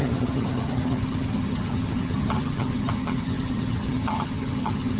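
Steady electrical hum with a low drone underneath, and a few light clicks in the second half as multimeter test probes are handled on the circuit board.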